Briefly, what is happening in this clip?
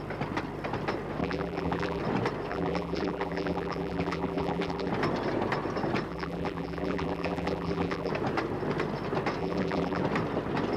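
A train of coal hopper wagons rolling past, wheels clattering over the rail joints in a steady dense run of clicks.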